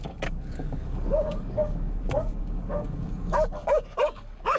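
Dog barking in a string of short, high yaps at the car from just outside it, heard from inside the cabin.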